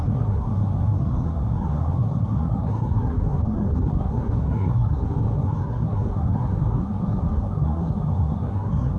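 Outdoor ambience: a steady low rumbling noise, with faint high chirps now and then.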